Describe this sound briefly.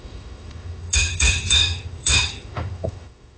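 Wire whisk beating mashed banana, eggs and brown sugar in a glass bowl.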